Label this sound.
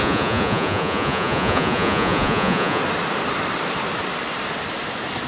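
ocean waves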